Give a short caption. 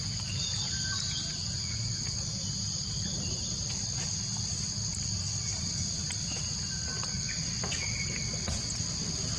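Steady high-pitched drone of insects, two even tones held without a break, with short chirps scattered through it and a few brief clicks.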